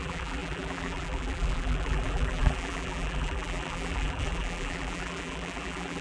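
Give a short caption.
Steady heavy rain falling.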